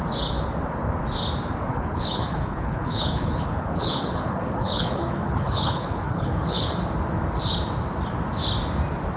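A small bird repeating a short, high chirp about once a second, over a steady low background rumble.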